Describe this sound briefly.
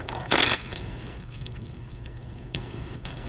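Lincoln cents clinking against each other in the hand as they are slid apart one by one and checked, in short clusters of metallic clicks with quiet gaps between.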